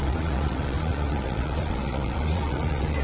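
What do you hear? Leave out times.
Single-engine light airplane's engine and propeller droning steadily, heard from inside the cockpit.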